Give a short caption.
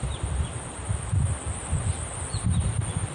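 Riverside ambience.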